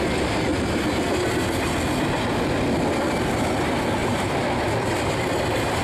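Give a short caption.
Double-stack container well cars of a Union Pacific intermodal train rolling past close by: a steady, loud noise of steel wheels running on the rails.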